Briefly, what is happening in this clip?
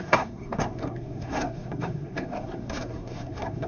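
Irregular plastic clicks, taps and knocks as parts and covers of a Canon imageRUNNER copier are handled.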